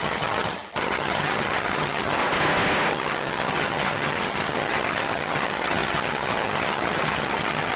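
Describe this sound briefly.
A long string of firecrackers, a 100,000-cracker Chinese New Year string, exploding in a dense, unbroken rapid-fire crackle. The bangs are loud and continuous.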